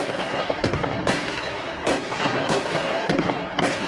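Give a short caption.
Multi-shot consumer fireworks barrage (Bonfireworks "The Wave") firing.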